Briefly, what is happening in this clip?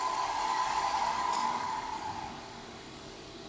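Fire-fighting pump station pump running with a steady hum while water rushes through the pipework as the system pressure builds.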